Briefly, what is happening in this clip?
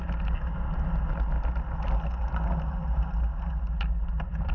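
Ride noise from an action camera on a mountain bike descending a dirt trail: wind buffeting the microphone as a loud, constant low rumble, with frequent rattles and clicks from the bike and tyres over the gravel.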